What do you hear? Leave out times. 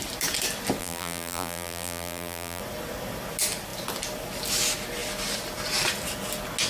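Scattered light clicks and taps of a steel orthodontic instrument and fingers against brackets and a plastic typodont while elastic modules are placed to tie the archwire to the back teeth.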